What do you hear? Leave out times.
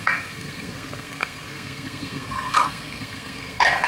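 Onion-and-tomato masala frying in an aluminium pot, stirred in bursts with a ladle.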